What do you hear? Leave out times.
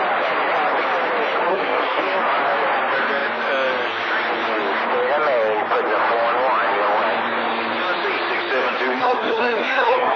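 CB radio receiver on channel 28 picking up distant skip stations: voices over the speaker, too garbled by the long-distance signal to make out.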